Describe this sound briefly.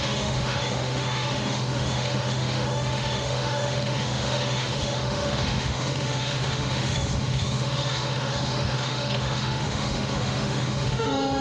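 WDP4D diesel locomotive's two-stroke V16 engine running steadily as it hauls the train, over the rush of wheels and wind.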